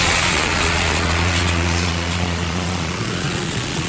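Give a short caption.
Street traffic.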